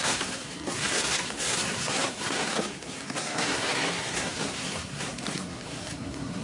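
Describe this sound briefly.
Continuous rustling and crackling of packaging: a large block of expanding packing foam and its plastic sheeting being lifted and pulled out of a cardboard box, with small knocks against the cardboard.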